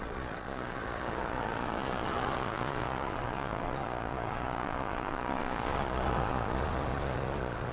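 City street traffic: cars passing with a steady low engine hum, the noise swelling about two seconds in and again about six seconds in, when the hum steps up in pitch.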